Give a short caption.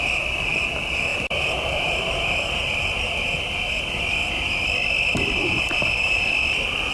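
Crickets trilling in a steady, high-pitched chorus.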